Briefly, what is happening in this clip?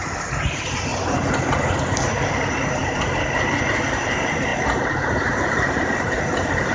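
2004 Cadillac CTS 3.6-litre V6 idling with the air conditioning on, under a persistent misfire, mostly on cylinder one, that leaves the engine shaking.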